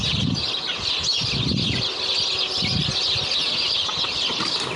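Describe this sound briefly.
Small garden birds chirping and twittering continuously, a dense chorus of short high calls.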